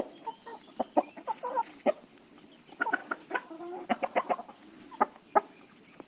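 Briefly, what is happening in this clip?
Desi chickens clucking in short separate calls while feeding.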